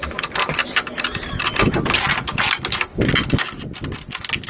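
Irregular clicking and knocking of plastic parts as an Epson L3110 printer's casing and waste ink tank are worked at by hand.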